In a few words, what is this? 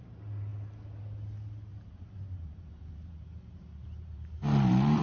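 car engine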